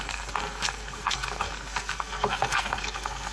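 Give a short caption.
Hot oil sizzling and crackling in a wok as noodle-wrapped beef mince balls deep-fry: a steady hiss with a dense run of small sharp pops.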